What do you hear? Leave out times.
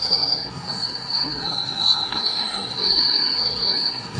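Four-week-old puppies giving two sharp yelps.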